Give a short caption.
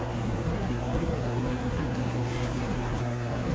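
Semi truck's diesel engine and road noise heard from inside the cab while cruising at highway speed, a steady low drone.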